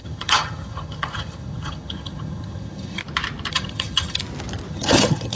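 Metal clicks and clinks of a 21 mm drain plug being loosened with a wrench and unscrewed by hand from the oil strainer cover under an air-cooled VW Beetle engine. The clicks are scattered: a sharp one under half a second in, a quick run of small ticks around four seconds, and a louder cluster near the end.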